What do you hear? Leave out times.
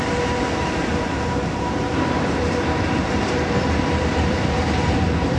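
SBB ICN (RABDe 500) tilting electric trainset running past, its electric drive giving steady whining tones over the rumble of wheels on the rails. The whine changes pitch abruptly a few times.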